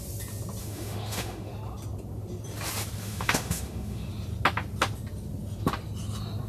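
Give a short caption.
Scattered knocks and clinks of camping gear being handled.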